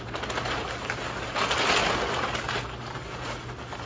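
Plastic packaging rustling and crinkling as hands dig through a cardboard box, loudest about two seconds in.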